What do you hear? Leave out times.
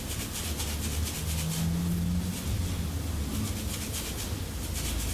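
Close scratching of a dry, dandruff-flaked scalp through short hair, in several bursts of rapid scraping strokes with short pauses between them.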